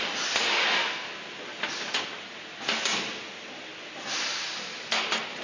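Steel tools and punch parts clanking and scraping on a steel work table as a hammer and the punch pieces are handled: several sharp metallic knocks in a row, with sliding scrapes between them.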